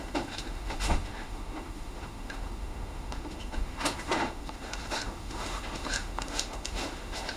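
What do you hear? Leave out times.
Steel transmission gears and shafts of a Honda C70 engine clinking and knocking against each other and the aluminium crankcase as they are fitted by hand.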